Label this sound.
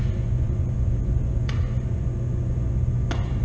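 bean bag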